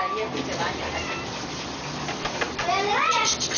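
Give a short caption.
Siberian husky puppies about five weeks old whining and yipping in many short, high, overlapping calls.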